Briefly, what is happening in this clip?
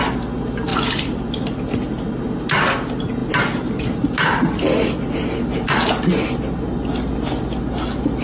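Stainless steel dog bowls clanking as a dog eats and drinks from them.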